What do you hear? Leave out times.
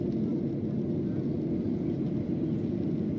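Steady cabin noise inside a jet airliner at cruise: the engines and the rush of air along the fuselage give an even, low drone that does not change.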